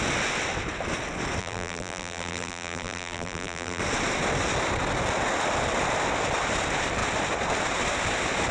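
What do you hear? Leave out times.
Wind rushing over a bonnet-mounted camera's microphone as a car drives on a dirt track, with a low road and engine rumble underneath.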